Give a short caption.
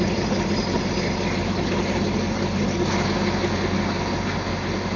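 Stationary diesel passenger train idling, a steady low engine hum.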